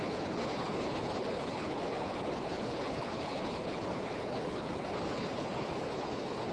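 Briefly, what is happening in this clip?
Distant ocean surf breaking over rocks below a cliff: a steady, unbroken wash of waves.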